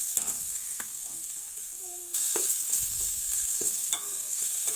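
Crushed ginger, garlic and green chilli sizzling in a spoonful of hot oil in a steel kadhai, being lightly sautéed, while a slotted metal spatula scrapes and taps the pan as it stirs. The sizzle gets louder a little over two seconds in.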